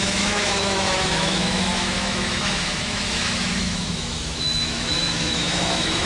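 Large quadcopter's four 900 kV brushless motors and propellers buzzing in flight, the pitch wavering as the throttle changes and the buzz weakening about halfway through.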